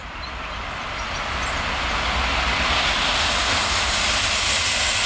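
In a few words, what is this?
train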